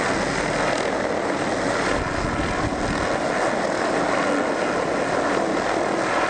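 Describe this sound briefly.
Steady, even noise of a helicopter hovering close by, its engine and rotor running without change, with wind rumbling unevenly on the microphone.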